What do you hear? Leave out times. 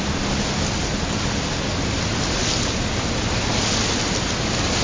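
Boat engine running steadily under way, with water rushing and splashing along the hull and wind buffeting the microphone. The boat is motoring forward so the drag of the buoy pulls the anchor up the line.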